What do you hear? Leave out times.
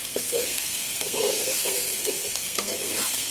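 Chicken pieces frying in hot oil with onions and ginger-garlic paste in a pot, sizzling steadily, as a spatula scrapes and stirs through them in repeated strokes.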